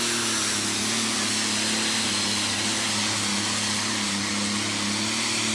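Super stock pulling tractor's turbocharged diesel engine running flat out under load as it drags the weight-transfer sled. The note is loud and steady, sags a little in pitch midway and climbs again near the end.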